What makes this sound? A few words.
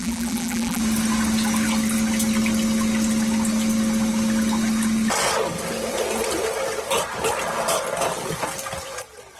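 sump pump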